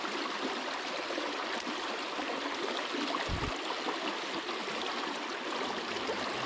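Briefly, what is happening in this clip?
River water rushing and gurgling steadily as it pours through gaps between wooden logs.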